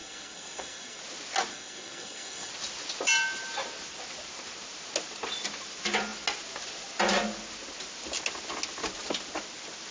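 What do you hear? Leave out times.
Scattered clicks and knocks from the snow-covered Kubota snowblower being handled before it is started.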